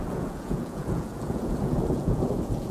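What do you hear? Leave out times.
Wind and rain: a dense, steady rumble, heaviest in the low range.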